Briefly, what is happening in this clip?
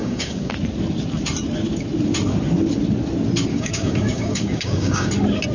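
Scattered light metallic clicks and taps from hand work on a truck's front drum brake assembly, its brake shoes and springs being handled, over a low steady workshop background.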